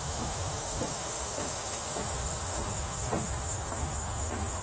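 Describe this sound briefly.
A steady, high-pitched, finely pulsing chorus of insects in daytime wetland forest, with faint knocks of footsteps on wooden boardwalk planks and a low hum underneath.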